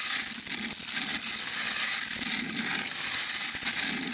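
Dry rice grains pouring out of a bag, a continuous gritty hiss that swells and eases a few times.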